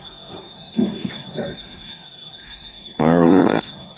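A loud, buzzy fart noise lasting about half a second near the end.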